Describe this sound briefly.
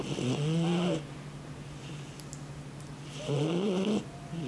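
Doberman pinscher puppy snoring in its sleep.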